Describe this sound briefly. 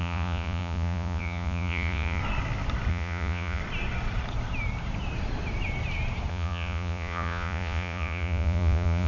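Birds calling.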